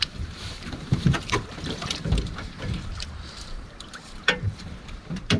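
Small waves lapping against the hull of a flat-bottomed jon boat, with a low wind rumble and scattered light knocks and clicks.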